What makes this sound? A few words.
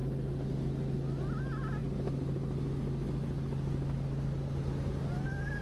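helicopter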